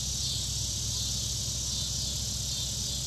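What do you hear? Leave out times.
Steady high-pitched chorus of summer insects with a fast, fine pulsing, over a low steady rumble.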